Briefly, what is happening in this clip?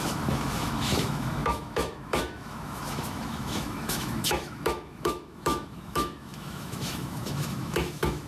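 Hammer tapping a crankshaft bearing cap down onto its locating dowels on a Saab B207 engine block: sharp knocks in small clusters, many with a short metallic ring.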